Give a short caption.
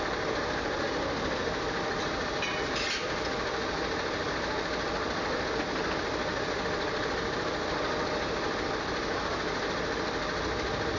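Fire truck engine running steadily, powering the aerial ladder.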